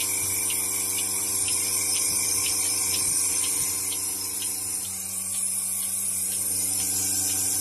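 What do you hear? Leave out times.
Bereket portable milking machine running while milking a cow: the electric motor and vacuum pump hum steadily, with an even, regular ticking from the pulsator.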